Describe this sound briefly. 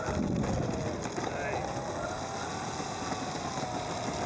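Radio-controlled P-51 Mustang model's motor whining, its pitch sliding down and up as the throttle is worked while the plane comes in and rolls out on the tarmac.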